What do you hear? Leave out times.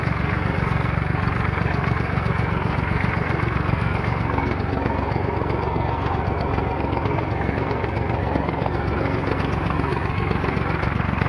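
Tractor engine running steadily while powering a mounted boom sprayer at work.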